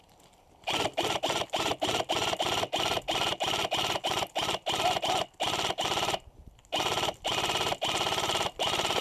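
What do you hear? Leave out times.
Systema PTW airsoft rifle firing close to the microphone.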